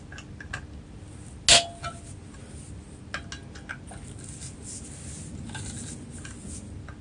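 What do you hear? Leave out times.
Sparse sharp metallic clicks and taps from a Triumph T140 clutch as its spring nuts are worked down on the pressure plate by hand and tool, a few louder clicks standing out.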